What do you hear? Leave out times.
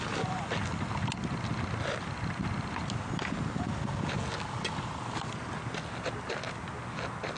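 Baseball fielding drill: sharp cracks of a ball being hit and fielded into a leather glove, a few loud ones spread through with fainter knocks between, over steady outdoor background noise.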